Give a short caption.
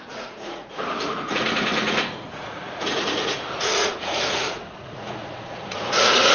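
Tesla P51 electromechanical telephone exchange at work.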